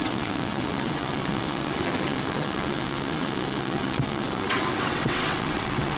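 A few short sharp clicks and knocks from a long-barrelled 9 mm revolver being handled and readied, the loudest about four seconds in, over a steady low background rumble.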